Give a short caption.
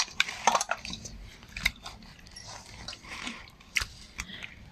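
Hands rubbing a wet spice marinade into whole chira fish in a steel bowl: wet squelching and smearing, with several sharp clicks of the fish or fingers against the bowl.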